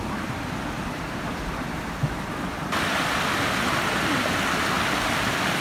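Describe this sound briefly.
Water in a small shallow stream running over stones.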